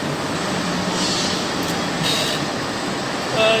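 Single-phase capacitor-run induction motor running steadily on the bench, with a continuous hum and whir. It is turning clockwise after its main-winding leads were reversed.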